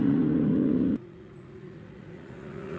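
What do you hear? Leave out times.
Supercharged V8 of a Gen6 Camaro ZL1 through a non-resonated AWE Track Edition cat-back exhaust, running loud under hard acceleration.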